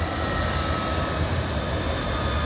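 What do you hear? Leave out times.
Light helicopter running on the ground with its main rotor turning: a steady loud rumble and roar with a faint high turbine whine.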